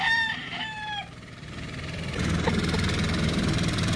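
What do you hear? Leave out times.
The small engine of a 'pagong' turtle hand tractor runs steadily as it churns through soft, boggy paddy mud.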